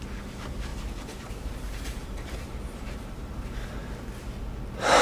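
Office room tone with a steady low hum and faint soft rustles. Near the end comes a brief loud swish, an office door being opened.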